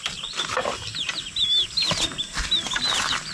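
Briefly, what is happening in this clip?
Chickens clucking and calling, with scattered sharp knocks.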